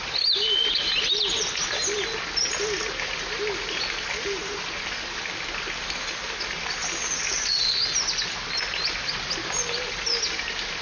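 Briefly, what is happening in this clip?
Birds chirping and trilling in several bursts over a steady background hiss.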